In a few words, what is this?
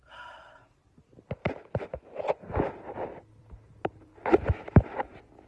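phone handling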